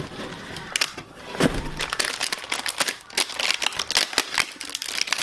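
Clear plastic packaging bag crinkling and crackling as the parts inside it are handled, a dense run of sharp crackles.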